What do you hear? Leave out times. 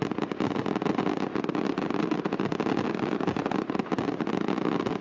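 Aerial firework shells bursting in a dense, continuous barrage, countless rapid reports running together without a break.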